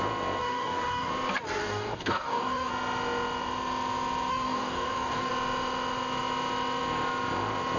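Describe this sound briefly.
A 36-volt electric forklift's hydraulic pump motor runs with a steady whine while the carton clamp arms are worked open.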